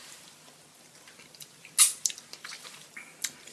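Wet mouth sounds of a person chewing a bite of ripe, juicy marula fruit: faint, with a sharp smack about halfway through and a few smaller clicks after.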